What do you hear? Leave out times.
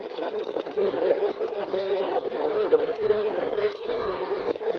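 Steady road noise heard from a bicycle-mounted camera while riding: tyre hum and wind on the microphone, with small knocks and rattles from bumps in the road.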